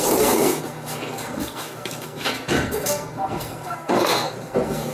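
A person slurping hot kalguksu noodles and chewing, with a few short clinks and knocks of chopsticks against the bowl.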